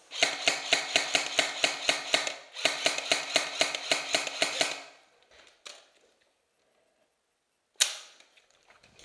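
G&P M4A1 airsoft electric rifle firing two long full-auto bursts of about two seconds each, a rapid even clatter of clicks over the gearbox motor's hum. A single sharp crack follows near the end.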